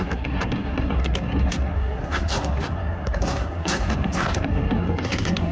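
Scattered clicks and rustles of plastic food containers, packaging and a spoon being handled, over a steady low hum.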